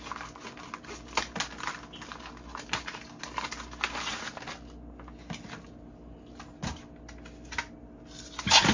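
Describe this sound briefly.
Plastic packaging being handled and cut open at a stainless-steel sink: irregular crinkling and tearing of plastic bags and vacuum-seal film, snips of kitchen scissors, and plastic trays clicking against the sink.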